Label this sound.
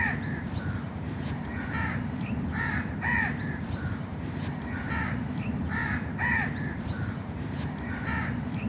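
crow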